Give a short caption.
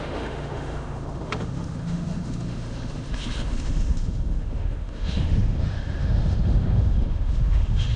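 Wind buffeting the microphone over water splashing and lapping around a small fishing boat, with a couple of sharp knocks.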